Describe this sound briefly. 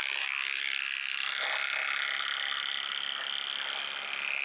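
Electric horse clippers buzzing steadily while cutting through thick leg hair.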